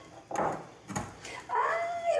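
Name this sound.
mixing bowl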